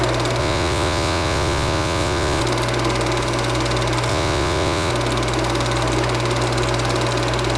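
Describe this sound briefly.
Super 8 film projector running steadily, giving a constant mechanical whir and hum.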